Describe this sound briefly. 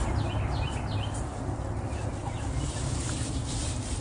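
Chickens cheeping.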